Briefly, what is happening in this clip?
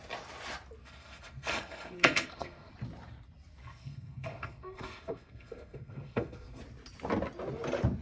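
Scattered knocks, clicks and rustles of objects being handled.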